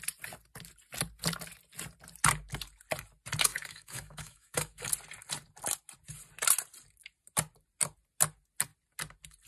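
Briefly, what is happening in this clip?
Hands squeezing and pressing a bubbly clear green slime: rapid crackling clicks and pops in runs, with short pauses between them.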